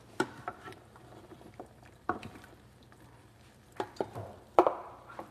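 Ladle knocking and scraping against a large stainless steel stockpot while soup is served out: a few scattered knocks and clinks, the loudest about four and a half seconds in and ringing briefly.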